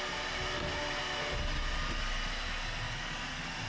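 RUPES electric heat gun blowing steadily, a continuous even hiss of hot air as it warms the door panel for paintless dent repair.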